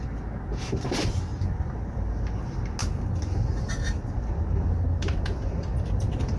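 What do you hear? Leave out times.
A Lexan window pane in its rubber gasket being worked by hand into a Humvee X-door window frame: scattered light clicks and knocks with rubbing, over a steady low hum.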